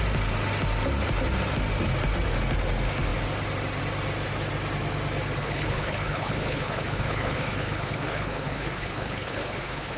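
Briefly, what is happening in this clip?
The 2021 VW Golf 8 GTI's 2.0-litre turbocharged inline-four idles steadily.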